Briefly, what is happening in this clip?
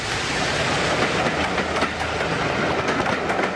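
A Hymek diesel-hydraulic locomotive with a Maybach MD870 V16 engine works hard as it pulls a passenger train away, its deep engine note building as it approaches.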